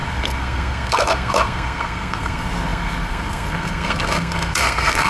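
Plastic knocks and clicks as a black plastic shipping stand is worked off an e-bike's front fork dropouts: a pair of sharp knocks about a second in and two more near the end.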